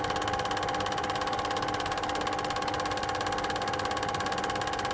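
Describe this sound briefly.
Steady electrical or machine hum made of several fixed tones over a constant hiss, with no change and no distinct events. It is noise from the film transfer, not sound from the filmed scene.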